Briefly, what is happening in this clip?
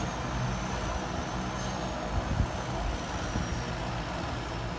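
Seaplane turboprop engines running at a distance.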